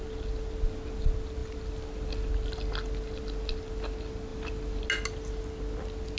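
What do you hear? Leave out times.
Close-miked chewing and wet mouth sounds of someone eating stewed lamb with okra and rice, with a few scattered sharp clicks. A faint steady hum runs underneath.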